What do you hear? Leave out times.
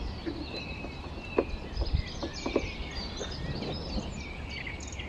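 Songbirds chirping and singing throughout, with a few sharp clicks from the cordless lawn mower's handle as it is handled.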